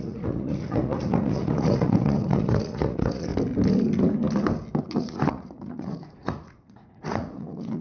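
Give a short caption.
Hard plastic IQ Treat Ball rolling and knocking across a hard floor as a dog pushes it with nose and paw, with the treats inside rattling in many sharp, irregular clicks.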